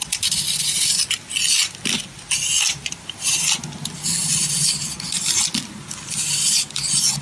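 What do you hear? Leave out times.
Utility knife blade scraping and carving a dry, crumbly bar of soap: many crisp, irregular scraping strokes as flakes and crumbs come away.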